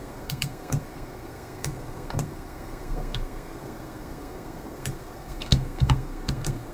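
Computer keyboard keys clicking: about a dozen separate, irregular key presses, the shortcut keys of 3D modelling work, with a quicker run of clicks about six seconds in.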